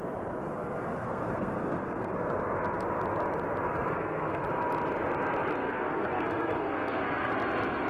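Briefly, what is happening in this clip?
Boeing 747-400 freighter's four jet engines on final approach for landing: a loud, steady roar that grows brighter as the airliner comes in low overhead, with a thin steady whine running through it.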